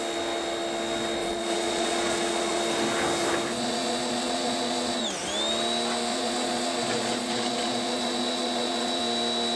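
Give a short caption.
Electric pressure washer running and spraying water: a loud steady motor whine over the hiss of the spray.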